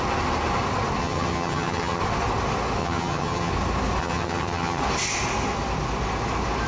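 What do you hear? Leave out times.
Mobile crane's engine running steadily under load as it takes the weight of a ship's anchor.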